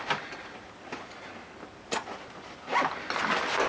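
A nylon backpack being handled: its zipper is drawn around a compartment and the bag is folded open flat, with scattered clicks, knocks and fabric rustle. It gets louder about three seconds in, with the sharpest click near the end.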